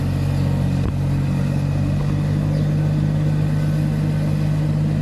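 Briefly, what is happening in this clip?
Farm tractor's diesel engine running steadily under load while working a rotary tiller through a flooded rice paddy.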